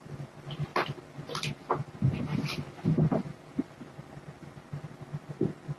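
Scattered light taps, knocks and rustles of kittens playing in a fabric cat ball on a wooden floor, with a short run of soft thumps about one and a half to two and a half seconds in and a sharp tap near the end.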